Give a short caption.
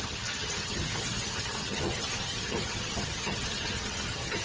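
Sliced onions deep-frying in hot oil in a kadhai, a steady sizzle with a few scattered small pops, as a wire-mesh spider skimmer stirs through them.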